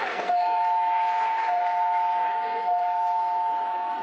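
A steady two-note tone, two pitches sounding together, starting about half a second in and held without a break.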